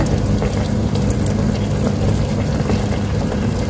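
Black figs simmering in sugar syrup in a pot, a faint steady bubbling of fig jam on the boil.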